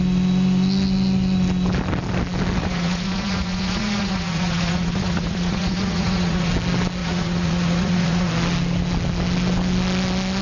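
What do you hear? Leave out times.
Six-rotor multicopter's electric motors and propellers humming steadily, heard up close from on board.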